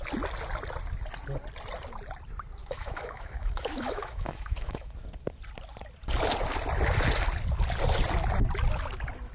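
Shallow river water sloshing and splashing around a wader's legs, with a few small clicks. About two-thirds of the way in it gives way abruptly to louder wind rumbling on the microphone over lapping water.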